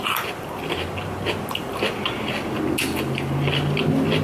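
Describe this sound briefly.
Close-miked crunching and chewing of a raw cucumber, with many crisp crunches scattered throughout.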